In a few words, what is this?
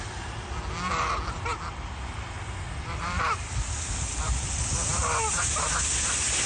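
goose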